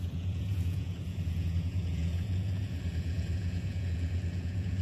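Kubota DC70 combine harvester's diesel engine running steadily at close range, a rapid low throb.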